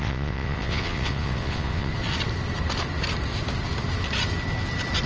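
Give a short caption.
Steady low rumble of street traffic.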